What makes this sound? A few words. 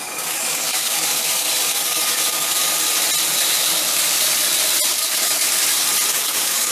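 vacuum cleaner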